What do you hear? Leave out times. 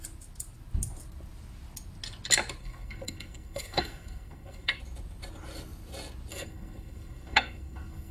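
Metal parts of a Ford C4 automatic transmission being handled and fitted by hand: irregular light clicks and taps of metal on metal.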